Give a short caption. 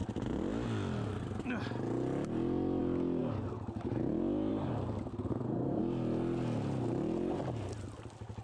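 KTM 500 EXF's single-cylinder four-stroke dirt-bike engine revving hard under load, its revs swelling and dropping several times as the bike is ridden and pushed up a steep rutted climb.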